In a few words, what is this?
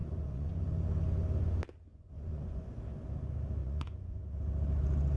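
machine hum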